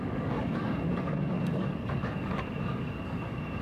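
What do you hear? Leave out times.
A diesel locomotive-hauled train passing. The locomotive's engine rumbles.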